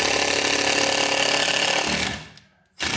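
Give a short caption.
National (Panasonic) EZ7206 cordless impact driver driving a screw into wood, running under load.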